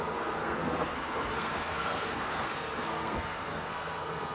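Truck engine running steadily under road and wind noise while the truck is being driven.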